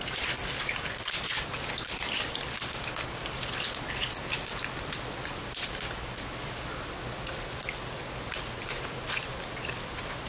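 Clear slime with small blue beads, squeezed, stretched and folded by hand, giving a run of sharp wet crackles and pops as the air pockets in it burst. The crackling is densest in the first half and thins out toward the end.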